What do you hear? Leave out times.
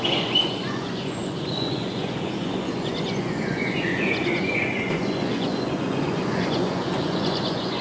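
Outdoor lakeside ambience: small birds chirping and singing in short phrases now and then over a steady background hiss with a faint low hum.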